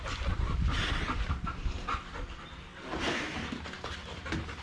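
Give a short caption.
Dogs panting heavily.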